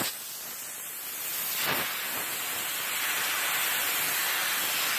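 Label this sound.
gas jet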